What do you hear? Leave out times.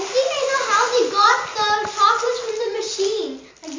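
Young children talking.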